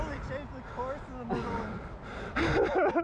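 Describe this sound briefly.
Indistinct conversation between people.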